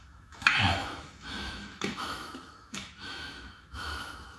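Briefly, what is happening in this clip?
Heavy breathing, with sighs and blown-out breaths, of a person recovering after a three-minute boxing round. A few light clicks or knocks come through.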